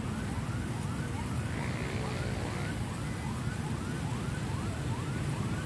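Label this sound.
siren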